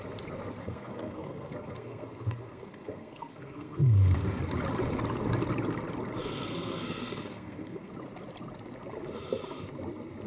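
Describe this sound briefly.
Underwater sound picked up by a diver's camera.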